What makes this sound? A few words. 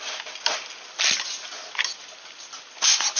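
tool handling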